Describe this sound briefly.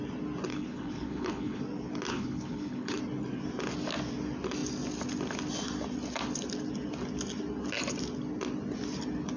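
A person biting off and chewing pieces of a brittle white stick close to the microphone.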